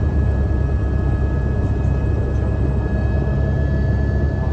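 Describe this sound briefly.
Helicopter engine and rotor noise, a steady low drone with a faint high whine held on top.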